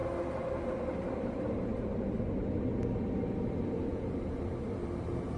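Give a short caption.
A steady, low rumbling drone from the outro sound bed of an edited video.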